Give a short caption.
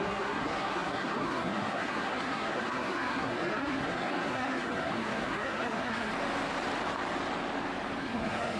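Diesel engine of a Mitsubishi motor grader running steadily under load as it grades dirt.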